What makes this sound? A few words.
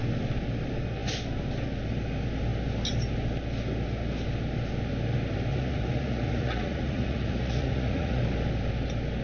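spoon on glass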